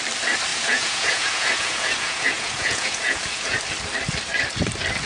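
Fuchka (pani puri) discs deep-frying in very hot oil, a steady loud sizzle as they puff up.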